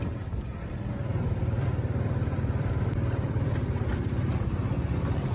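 Small motorcycle engine running steadily while riding, with a fast, even pulsing in its low drone.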